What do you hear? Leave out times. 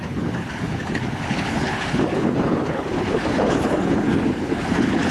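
TEM2 shunting diesel locomotive moving slowly toward the listener, its engine and wheels on the rails growing gradually louder as it approaches.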